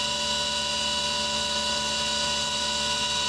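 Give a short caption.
CNC milling machine taking a slow finishing profile pass with an end mill under flood coolant: a steady whine at several fixed pitches over the hiss of spraying coolant.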